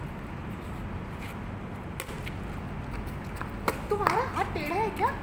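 Badminton racket strings hitting a shuttlecock: sharp single hits at about two and about three and a half seconds in, over a steady background hum. Voices call out near the end.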